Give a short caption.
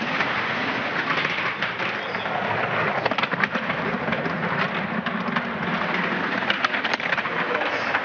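Luge sled's steel runners hissing and rumbling over the ice of an artificially iced track as the sled speeds through the curves, with many sharp clicks in the steady noise.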